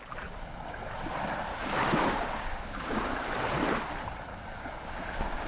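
Ocean surf washing in on a beach, a steady hiss that swells about two seconds in and again near four seconds.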